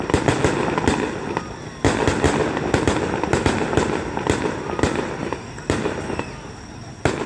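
Aerial firework shells bursting in quick succession: a string of sharp bangs and crackles, each with an echoing tail, with a fresh loud volley about two seconds in and another near the end.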